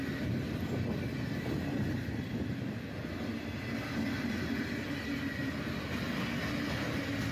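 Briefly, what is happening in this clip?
Freight train of loaded flatcars rolling past close by: a steady, continuous rumble and rattle of steel wheels on the rails, with a faint thin high whine riding over it.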